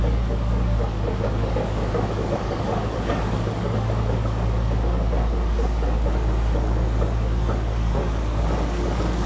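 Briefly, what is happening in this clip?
Hitachi ZX870 crawler excavator travelling on its steel tracks: the diesel engine runs with a steady low drone under a continuous clattering rattle from the track chains.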